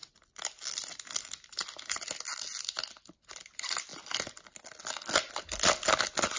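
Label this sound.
card pack wrapper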